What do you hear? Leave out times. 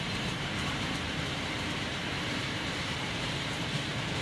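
Freight train of high-sided open wagons rolling past close by: a steady rumble of steel wheels on the rails, with occasional clacks over rail joints.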